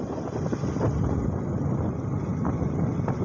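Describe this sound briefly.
Wind rushing over the microphone of a moving motorcycle, with the engine and road noise under it: a steady loud rumble broken by frequent short gusts.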